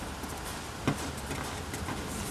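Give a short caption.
Origami paper being folded and creased by hand on a table: faint scattered rustles and light crisp ticks of paper.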